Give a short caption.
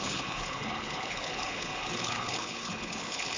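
Gene Cafe electric coffee roaster running just after start: green coffee beans rattle and tumble in its turning clear roasting chamber over a steady motor whine.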